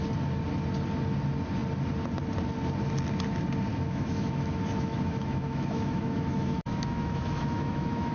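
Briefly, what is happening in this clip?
Cabin noise of an Airbus A350-900 taxiing, with its Rolls-Royce Trent XWB engines near idle: a steady low rumble with a faint steady whine, heard from a window seat.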